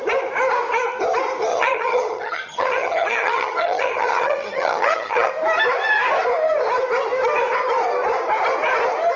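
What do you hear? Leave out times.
Several pit bulls whining and yipping over one another.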